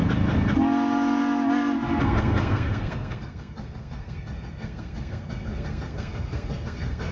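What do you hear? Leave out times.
A narrow-gauge train's locomotive sounds two blasts.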